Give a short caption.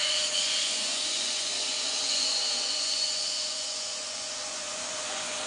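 Electric balloon pump running steadily as it inflates a latex balloon.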